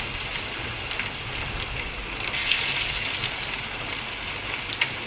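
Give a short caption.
Raw beef meatballs frying in hot oil in a pan: a steady sizzle with crackles and spits that swells several times as more meatballs are laid in.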